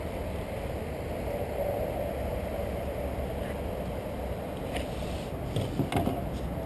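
A steady low rumble, with a few sharp clicks and rattles about four and a half to five and a half seconds in as a wobbler lure on a fishing line is handled and weed is picked off it.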